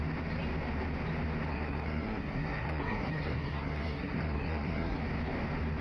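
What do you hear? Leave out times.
Commuter electric train running, heard from inside the passenger car: a steady rumble of wheels and running gear with a low, constant hum.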